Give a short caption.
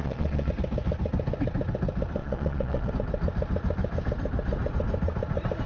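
Fishing boat's engine running steadily, with a fast, even beat.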